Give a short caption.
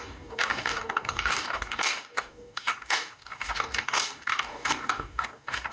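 Irregular small clicks and taps of a diecast metal model pickup truck being handled, its plastic doors and parts clicking as they are moved and snapped shut.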